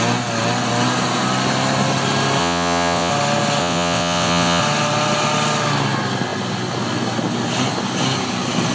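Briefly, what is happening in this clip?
Vintage snowmobile engine running under way.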